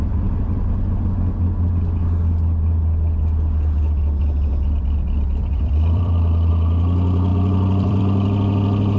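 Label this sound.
car engine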